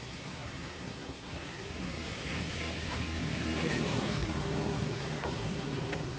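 A motor vehicle passing: a low engine hum swells to a peak about halfway through, then fades. A few short high chirps sound over it in the second half.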